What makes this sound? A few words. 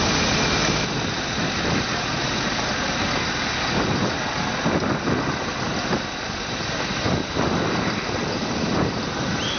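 outboard motor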